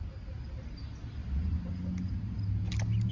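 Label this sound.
chicken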